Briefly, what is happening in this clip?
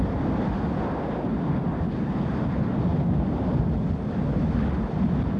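Steady roar of a burning well blowout and the firefighting hoses' water spray, buffeted by wind on the microphone.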